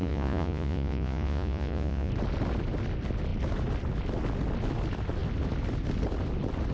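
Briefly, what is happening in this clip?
Wind buffeting the microphone of a camera mounted on a moving fire engine's roof at highway speed: a loud, steady, heavy rush strongest in the low end, with no siren.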